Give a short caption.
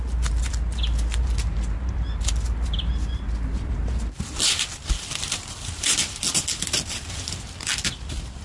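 Thin plastic masking sheet crinkling and rustling in sharp, irregular crackles as it is handled and smoothed over a car's windows.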